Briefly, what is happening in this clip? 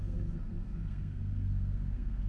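Mitsubishi Crystal Mover C810A rubber-tyred light rail car running along its guideway, heard from on board as a steady low rumble.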